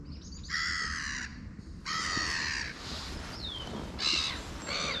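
A crow cawing: a series of harsh caws, the first two drawn out to about a second each, the later ones shorter and quicker.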